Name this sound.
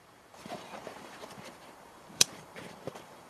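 gear handling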